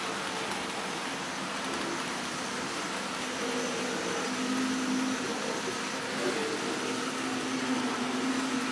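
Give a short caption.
00 gauge model trains running on the track: a steady whirr of the electric motors mixed with the rattle of wheels over the rails.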